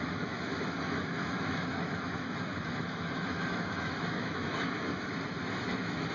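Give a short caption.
Double-stack intermodal container freight train rolling past a grade crossing: the steady, even noise of its wheels on the rails, with no break or change.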